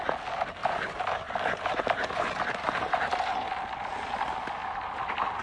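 Ice skates scraping and clicking on a frozen pond's ice, many short clicks over a steady hiss.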